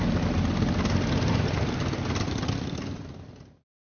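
Motorbike engines running, a steady low rumble that fades away over the last second and a half and stops just before the end.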